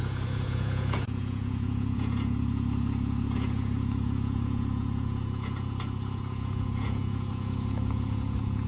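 Jeep Wrangler Willys engine running steadily at low revs while crawling over rocks, with a light knock about one and a half seconds in.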